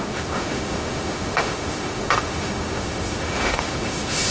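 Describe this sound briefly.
Sharp clicks and knocks of rod and landing-net tackle, with a short rustle or splash, as a fish is netted at the river's edge, over the steady hiss of the flowing river.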